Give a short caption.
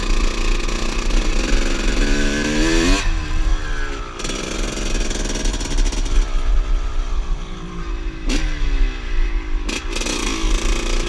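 Two-stroke motorcycle engine revving hard, its pitch climbing and dropping back again and again as the throttle is worked.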